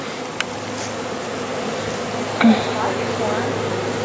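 A honeybee swarm buzzing steadily at close range, with a single brief knock about two and a half seconds in.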